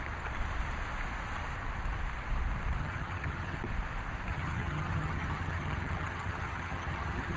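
Steady rain hiss with a low rumble underneath, and a single sharp tick about halfway through.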